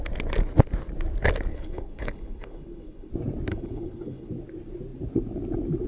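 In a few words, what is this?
scuba bubbles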